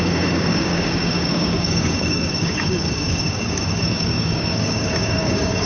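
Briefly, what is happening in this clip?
Steady insect chorus.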